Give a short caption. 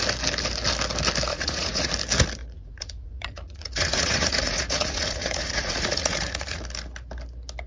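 Plastic bag crinkling and rustling as small glitter ornament balls are picked out of it, in long stretches broken by four short pauses.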